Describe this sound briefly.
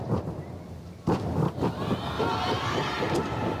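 Running footsteps and a quick series of thumps of feet and hands striking a sprung tumbling track during a gymnastics tumbling pass.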